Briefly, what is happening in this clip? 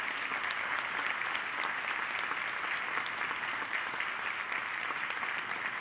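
Audience applauding: steady, sustained clapping from a large crowd.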